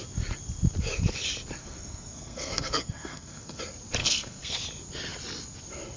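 Sharp, hissing exhales from a boxer breathing out with each punch while shadowboxing, coming in short bursts every second or so, the loudest about four seconds in. A steady thin high-pitched tone runs underneath.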